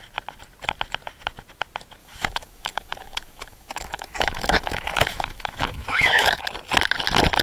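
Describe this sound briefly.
Scraping, knocking and clicking picked up underwater by a Waterwolf camera rigged on a fishing line while a hooked pike thrashes on the lure.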